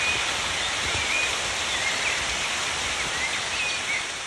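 Outdoor forest ambience: a steady hiss with small birds chirping now and then, fading out near the end.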